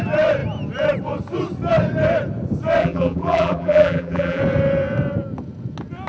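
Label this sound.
crowd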